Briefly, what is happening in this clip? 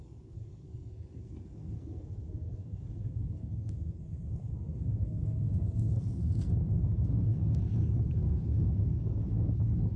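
Cabin noise of a Boeing 777-300ER's two GE90 turbofans, heard through the fuselage: a steady low rumble while taxiing.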